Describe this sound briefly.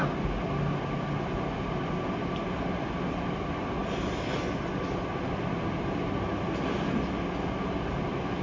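Steady background noise throughout, with a few short clicks of a wooden spoon against the plate and dishes.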